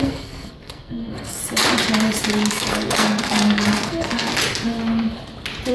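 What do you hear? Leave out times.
Indistinct women's voices talking in a room, too low to make out.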